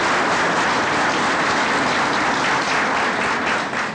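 A large crowd applauding, the clapping dying away near the end.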